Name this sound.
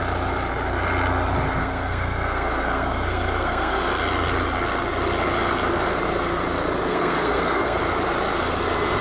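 helicopter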